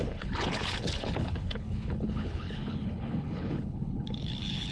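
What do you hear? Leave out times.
Steady low rumble of wind and water around a fishing kayak.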